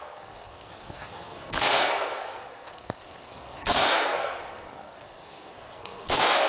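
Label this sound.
rifle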